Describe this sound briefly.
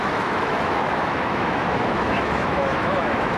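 Steady outdoor hubbub: indistinct voices mixed with a continuous traffic-like noise, with no distinct events standing out.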